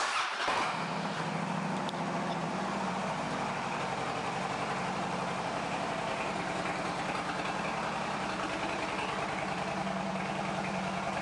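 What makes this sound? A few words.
motorcycle engine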